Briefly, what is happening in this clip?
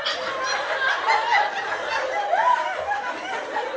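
A teenage boy laughing.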